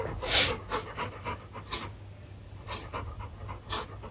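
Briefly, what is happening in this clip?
Labrador retriever panting softly: a run of quick, uneven breaths.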